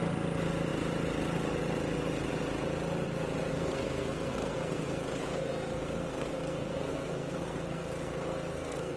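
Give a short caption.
Gas-powered two-stage snow blower engine running steadily while throwing snow, growing gradually fainter as the machine moves away.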